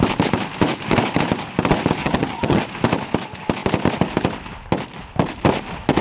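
Several Kalashnikov-type assault rifles firing rapid, irregular single shots and short bursts, the shots overlapping almost without a break, with a brief lull about five seconds in.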